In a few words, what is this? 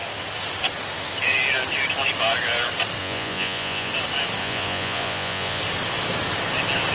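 freight train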